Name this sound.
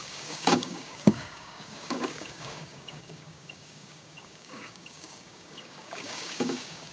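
fish splashing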